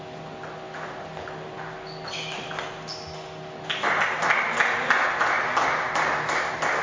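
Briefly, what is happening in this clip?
Table tennis ball clicking off the bats and the table in fast rallies, in a large hall. Between the rallies come two longer bursts of noise from the spectators, with voices.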